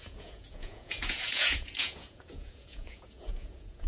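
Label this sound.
handling noise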